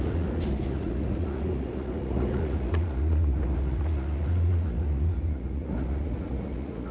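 Heavy vehicle running close by in street traffic: a steady low rumble with a slowly shifting engine tone that eases off near the end.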